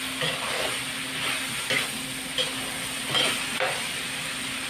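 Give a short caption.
A metal spatula scraping and knocking against an aluminium wok as cubed bottle gourd is stirred into sizzling sautéed pork and tomato.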